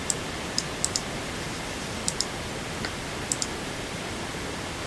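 Computer mouse button clicks, about six sharp clicks, several in quick pairs, over a steady background hiss.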